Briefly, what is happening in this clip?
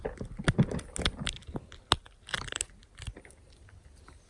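Fingers handling something right at the microphone: a run of small crackling clicks and rubs.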